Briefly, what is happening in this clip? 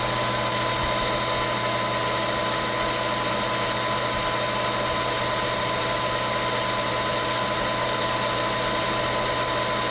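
Metal lathe running steadily with a motor hum and a thin high whine.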